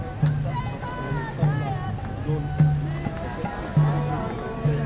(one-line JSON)
{"title": "Pl. du Président Thomas Wilson, Toulouse, France - Hare Krishna in the park", "date": "2022-06-11 18:00:00", "description": "Hare Krishna in the park\nCaptation : ZOOMH6", "latitude": "43.60", "longitude": "1.45", "altitude": "154", "timezone": "Europe/Paris"}